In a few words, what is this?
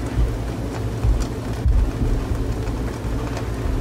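frying egg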